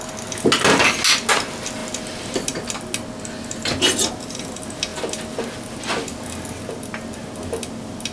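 Dishes and utensils clinking and clattering, with a cluster of sharp knocks about half a second in and lighter scattered clinks after, over a faint steady hum.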